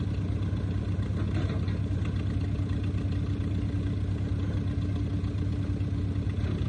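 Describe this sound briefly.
The engine of a 1979 Case 580C backhoe loader running steadily near idle while the backhoe arm is worked on its hydraulics.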